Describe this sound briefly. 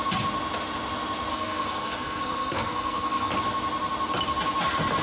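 A rear-loader garbage truck's engine and hydraulics running as its rear cart tipper lifts and dumps a recycling cart, with several sharp knocks as the cart is banged and shaken out. A constant high beeping alarm sounds throughout; it signals that the compactor body has reached maximum capacity.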